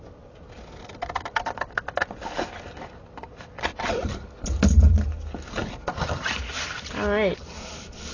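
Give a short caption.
Scissors cutting through paper in runs of short snips, with the paper rustling and scraping as it is turned between cuts.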